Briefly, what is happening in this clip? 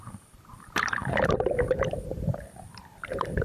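Water splashing and gurgling over a camera's microphone as it is dunked below the surface.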